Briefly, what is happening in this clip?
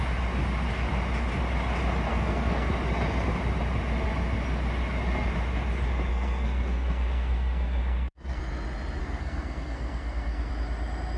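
Freight train passing, a steady heavy rumble of wagons on the rails.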